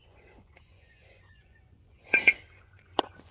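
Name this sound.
kettlebell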